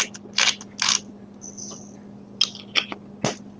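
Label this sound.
spoon stirring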